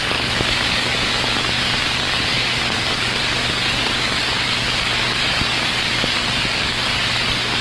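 Steady hiss of an old film soundtrack with a low, steady hum beneath it and a few faint clicks.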